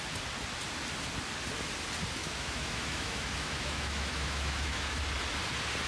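Steady hiss of rain and wet snow falling on wet pavement, slowly getting louder, with a low rumble swelling about two-thirds of the way through.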